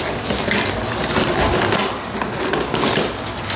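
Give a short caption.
Rummaging through a zippered canvas tool bag.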